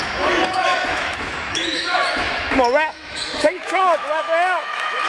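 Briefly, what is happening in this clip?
A basketball game in a gym: a ball dribbling on the hardwood floor, sneakers squeaking, and indistinct shouts from players and onlookers, all echoing in the large hall.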